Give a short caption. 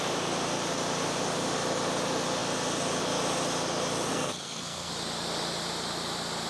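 Honda GCV170 single-cylinder engine of a DeWalt 3100 PSI gas pressure washer starting and running.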